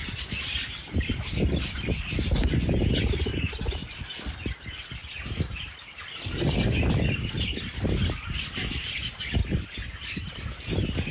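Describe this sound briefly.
Many small birds chirping and twittering continuously, with intermittent low rumbling underneath.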